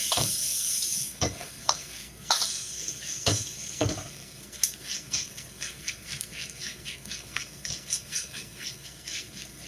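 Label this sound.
wok stirring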